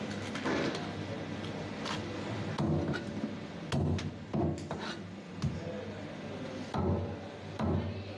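Cleaver chopping through a whole fish into a thick round wooden chopping block: about eight heavy chops, unevenly spaced roughly a second apart.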